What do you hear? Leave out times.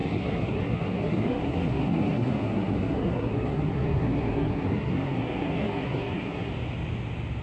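Pacific Ocean surf breaking and washing up a sandy beach.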